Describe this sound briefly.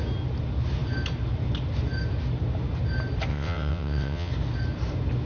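Steady low machine hum in a back room.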